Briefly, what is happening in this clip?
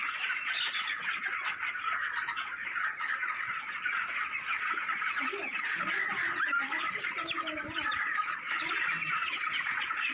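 A large flock of young broiler chickens chirping together in a continuous dense chorus, with a few sharper, louder calls standing out now and then.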